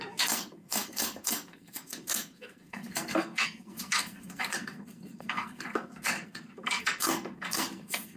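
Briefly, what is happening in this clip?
Pneumatic nail gun firing nails into pine boards: sharp cracking shots, some single and some in quick runs of several, at irregular spacing.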